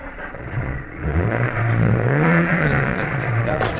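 Car engine running and revving, its pitch stepping up about one and a half seconds in and again a little later, then dropping back, with a sharp click near the end.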